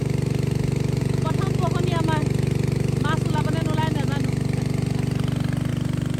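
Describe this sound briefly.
Small engine-driven water pump running steadily, pumping a pond out through its outlet pipe.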